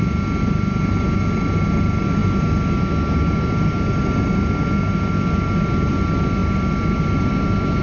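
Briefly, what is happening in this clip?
Helicopter cabin noise in flight: a steady, loud rumble with several constant high-pitched whining tones over it.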